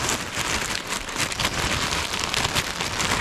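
Thin plastic bag crinkling and rustling as it is handled, a dense run of fine crackles that eases off near the end.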